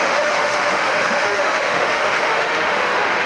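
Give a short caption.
Miniature live-steam locomotive running past close by, hauling a riding car of passengers.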